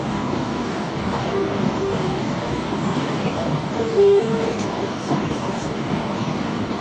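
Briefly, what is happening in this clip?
Metro train running at speed, heard from inside the passenger car: a steady rumble of steel wheels on rail and the running noise of the car.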